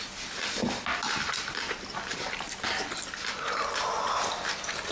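Eating sounds: instant-noodle broth slurped and gulped straight from a tipped plastic bowl, with scattered small clicks and a couple of soft knocks in the first second and a half.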